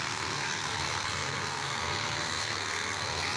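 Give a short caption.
Electric pet hair clippers running with a steady buzz as they are worked through a cat's long fur.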